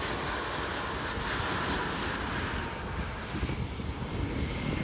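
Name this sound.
jet airliner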